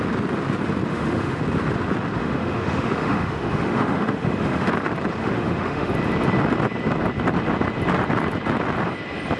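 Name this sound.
jet engine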